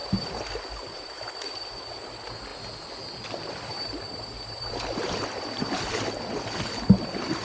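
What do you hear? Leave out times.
Boots splashing step after step through a shallow, rocky stream as a hiker wades along it, over the rush of running water, with several louder splashing footfalls.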